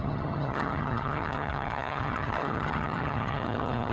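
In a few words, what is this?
car crash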